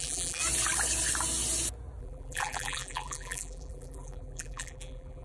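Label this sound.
pouring liquid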